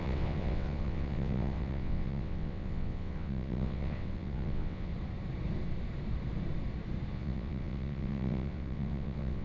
Nangang District, Taipei City - On the train